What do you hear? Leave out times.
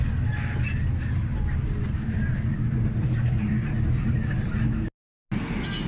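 Steady low engine drone and rumble heard from inside a moving air-conditioned city bus, with some rattling in the cabin.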